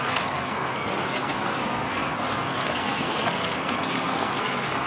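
Steady watery rustle with a few faint clicks, from a wet weigh sling holding a carp being handled on a wet unhooking mat.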